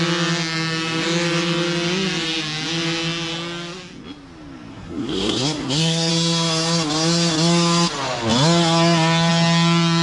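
Several mini dirt bike engines revving under load on a trail climb, their pitches overlapping. The sound dips for about a second near the middle, then the engine pitch falls and climbs again twice as riders work the throttle.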